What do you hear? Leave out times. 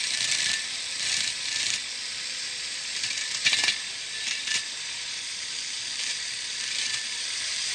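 Flexible-shaft rotary tool spinning a small burr against the port edges of a two-stroke cylinder bore, chamfering them: a steady high whine with scattered ticks.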